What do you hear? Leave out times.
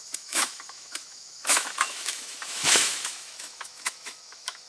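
An egrek, a long-pole sickle, hooking and hacking at the fibrous base of an oil palm frond and fruit bunch. It makes a series of sharp cracks and snaps.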